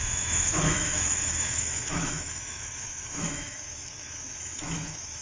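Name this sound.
steam locomotive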